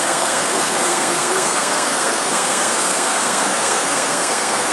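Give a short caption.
Steady, even rush of running water, with no distinct events.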